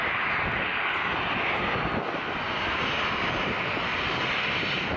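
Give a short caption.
Boeing 737-300 freighter's CFM56-3 turbofan engines running at taxi power as the jet taxis. A steady jet engine noise with a faint high whine on top.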